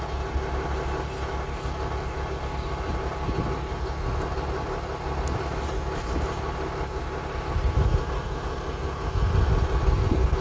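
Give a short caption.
A truck's diesel engine idling: a steady hum with a constant pitch.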